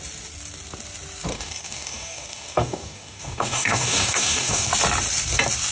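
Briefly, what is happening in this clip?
Split moong dal sizzling as it roasts in ghee in a steel pressure cooker, with a wooden spoon scraping and clicking against the pot.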